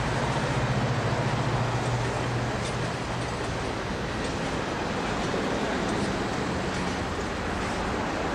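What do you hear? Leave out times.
Steel wheels of a Norfolk Southern coal train's hopper cars rolling past at close range: a steady rumble and rattle on the rails.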